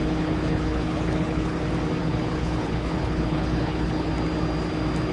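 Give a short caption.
Steady engine drone at idle, holding a few fixed tones over a low rumble without any change in pitch or level.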